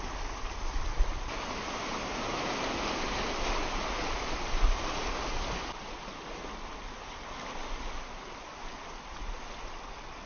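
Sea surf washing and swirling among rocks at the shoreline, a steady rushing wash with gentle swells. Wind now and then rumbles on the microphone.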